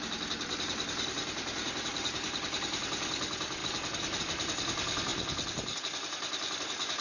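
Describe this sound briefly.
Petrol engine of a homemade bandsaw mill running steadily as the blade saws through a larch log.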